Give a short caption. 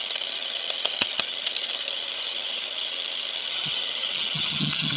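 Magenta Bat5 heterodyne bat detector output: a steady hiss with scattered sharp clicks from bat echolocation calls.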